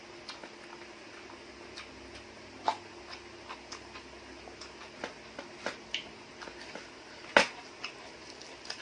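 Eating sounds: a person chewing glass-noodle salad and crisp fresh lettuce with scattered wet smacks and sharp clicks, one about two and a half seconds in and the loudest near the end. A faint steady hum runs underneath.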